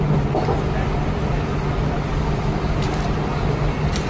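Restaurant room ambience: a steady low rumble with faint background voices, and a few light clicks about half a second to half a second in.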